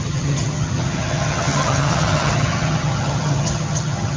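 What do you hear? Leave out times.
Road traffic passing, with vehicles swelling and fading several times over a steady low hum.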